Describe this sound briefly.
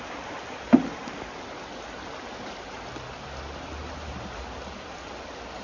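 Shallow rocky stream running steadily, with a few splashes and knocks from someone wading in rubber boots and handling a plastic bucket.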